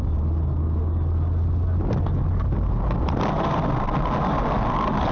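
Steady low drone of a car's engine and road noise heard from inside the cabin. About one and a half seconds in come several sharp knocks, followed by a loud harsh noise: a car colliding with another in traffic.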